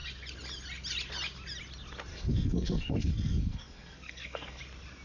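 Birds chirping and calling over a steady outdoor background. About two and a half seconds in, a loud low rumble lasts roughly a second and a half.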